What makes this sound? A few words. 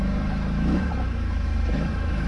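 ATV engine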